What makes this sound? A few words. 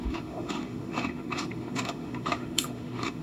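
chewing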